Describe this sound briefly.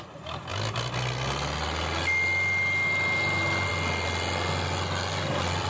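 Belarus tractor's diesel engine working hard to pull a loaded sugarcane trolley.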